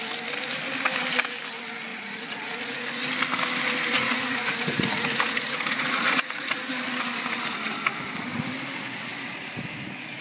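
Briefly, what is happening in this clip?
Electric go-kart with an Etek motor and chain drive: the motor whines as it drives around, its pitch rising and falling with speed over a steady hiss.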